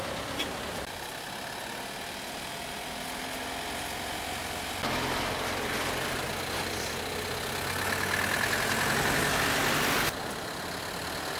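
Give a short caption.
Engines of several school buses running as they pull away and drive past one after another, a steady engine hum that changes abruptly a few times.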